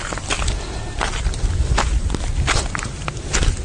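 Footsteps on soil, a series of irregular crunching steps a few per second, over a low steady rumble.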